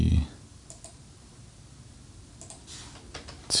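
A few faint computer keyboard and mouse clicks, spaced apart, with a sharper click just before the end.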